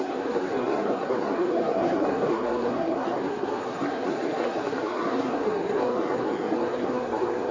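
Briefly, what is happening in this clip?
Steady rushing noise of an F/A-18 Hornet in flight, heard inside the cockpit: jet engine and airflow.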